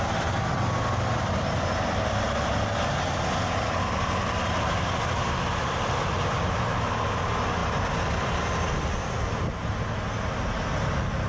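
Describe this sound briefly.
Detroit Diesel Series 60 14.0-litre inline-six turbo diesel of a 2005 Freightliner Columbia semi truck, running steadily.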